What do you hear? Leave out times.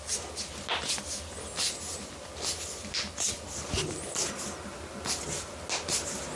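Knuckles and finger joints cracking: scattered sharp pops throughout.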